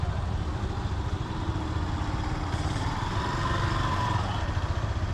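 Motorcycle engine running at low speed, a steady low rumble, with the revs rising a little about two and a half seconds in.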